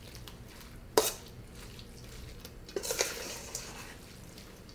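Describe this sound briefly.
A utensil stirring cooked arborio rice with tomato sauce and pecorino in a bowl: soft scraping and squelching, with scattered sharp knocks of the utensil against the bowl.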